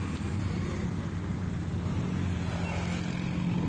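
Small vehicle engine running steadily over outdoor road noise, with a low hum holding from about a second in.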